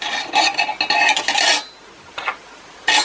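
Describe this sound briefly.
Thin sheet-metal plate scraping and clinking against a titanium mug and its wire handles as it is fitted into place.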